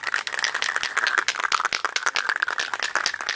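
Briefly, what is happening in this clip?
Aerosol spray paint can being shaken hard, the mixing ball clacking rapidly inside to mix the paint before spraying.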